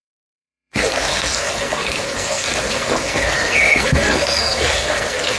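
Dead silence for about a second, then faint outdoor background noise: a steady hiss with a couple of short high chirps and one soft knock near the middle.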